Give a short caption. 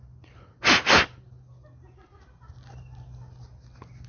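Wet wipe rubbing over a pistol slide, wiping off excess blue Loctite, with faint scratchy rustling throughout.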